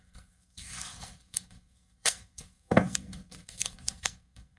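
Blue painter's tape pulled off the roll and torn, then pressed onto the guitar's edge to hold down loose binding. A noisy rip comes about a second in, followed by a string of sharp clicks and taps.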